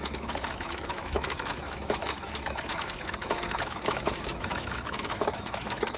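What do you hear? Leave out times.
P Tenryu 2 pachinko machine in play: a fast, continuous clatter of small steel balls being fired and rattling down through the pins.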